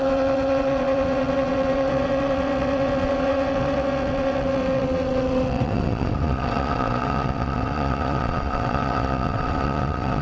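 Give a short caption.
A 125 cc single-cylinder motorcycle engine running at high, steady revs at full throttle, with heavy wind and road noise.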